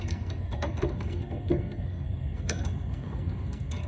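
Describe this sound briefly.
Irregular small metallic clicks and taps as a snowthrower drive cable's looped end and steel spring hook are worked by hand onto their bracket.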